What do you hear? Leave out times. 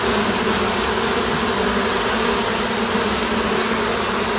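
Many honeybees buzzing steadily, a colony pouring out of its nest in a car door as it absconds, driven out by a repellent spray.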